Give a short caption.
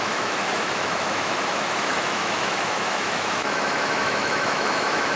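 Brown floodwater of a swollen river rushing and churning past tree trunks, a steady loud rushing.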